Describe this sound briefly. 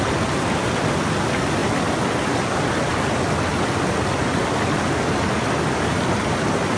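San Marcos River water rushing over a low rock-ledge waterfall and churning into white water below: a steady, even rush with no let-up.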